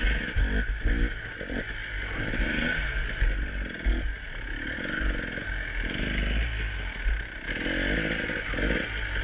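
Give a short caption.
2018 KTM EXC 300 TPI single-cylinder two-stroke enduro engine revving up and down repeatedly while riding rough ground, with frequent knocks and clatter from the bike over the terrain.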